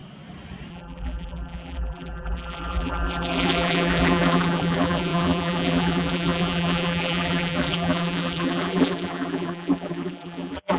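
Shinkansen high-speed train running past the platform, a rushing roar that builds over a couple of seconds, holds loud for about six seconds and then eases off. The sound cuts off abruptly about a second before the end.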